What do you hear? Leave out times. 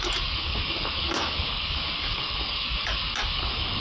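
Irregular light clicks and taps, a few of them sharper, of plastic and metal intake pipe parts being unclipped and lifted off an Audi 3.0 TDI V6 diesel engine by hand, over a steady faint hiss.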